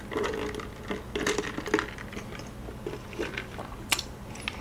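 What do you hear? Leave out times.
Close-miked eating of kaya toast: crisp buttered toast being bitten into and chewed, with crunching and small wet mouth clicks.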